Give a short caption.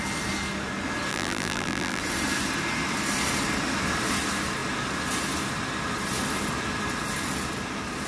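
Automatic shrink-wrap packaging machine for garbage-bag rolls running.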